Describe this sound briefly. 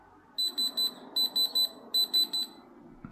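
Handheld Diamond Selector II gem tester beeping in quick high-pitched triplets, six groups of three in two runs, as its probe touches the stone: the signal that it reads as diamond.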